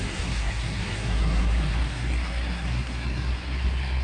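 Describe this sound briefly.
A car driving along a wet street.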